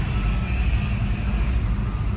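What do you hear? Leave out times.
Small car driving slowly, its engine and rolling noise heard from inside the cabin.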